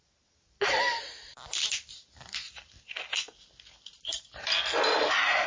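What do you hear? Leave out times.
A glass soju bottle and a beer can handled on a table: scattered clicks and crackles.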